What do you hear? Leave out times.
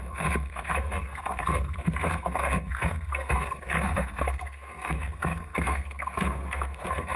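Water slapping and splashing against the hull of an Optimist dinghy under sail, with many small knocks, over a steady low rumble of wind buffeting the bow-mounted camera's microphone.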